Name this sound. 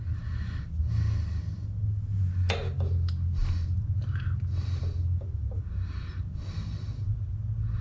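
breathing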